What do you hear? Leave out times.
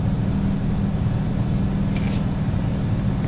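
Steady low hum, with a few faint short clicks scattered through it.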